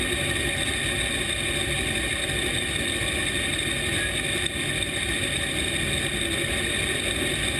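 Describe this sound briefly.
Dirt late model race car's V8 engine idling, heard from inside the cockpit: loud and steady throughout.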